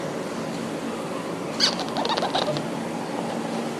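A dog whimpering faintly: a soft click, then a few short, thin, squeaky whines about two seconds in.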